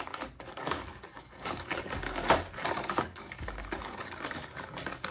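Clear plastic blister-pack tray being flexed and pulled apart by hand, crackling with a run of irregular clicks and one sharper crack about two and a half seconds in.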